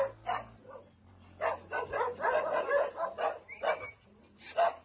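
Dog barking: a run of short, separate barks, bunched in the middle, with the loudest single bark near the end.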